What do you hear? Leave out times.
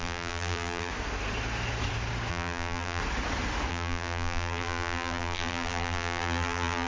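Road traffic at a city intersection: cars, among them a taxi and a minivan, driving past over a steady low engine hum.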